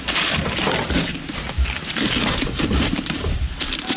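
Thin plastic sheet crinkling and rustling in irregular bursts as it is handled, loudest about a second in, while the strap holding it over a cooked pot is pulled off.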